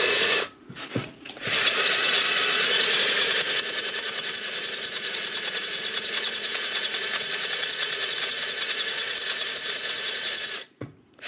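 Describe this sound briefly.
Milwaukee power drill running a 7/16-inch bit into a cast-iron engine block.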